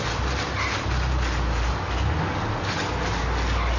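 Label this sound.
plastic bag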